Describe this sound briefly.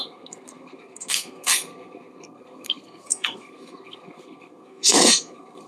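Boiled crawfish being peeled and eaten: scattered sharp cracks and snaps of the shells.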